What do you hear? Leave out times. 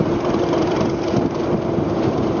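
Class 37 diesel locomotive 37263 running as it hauls the train at low speed, heard from an open window just behind it.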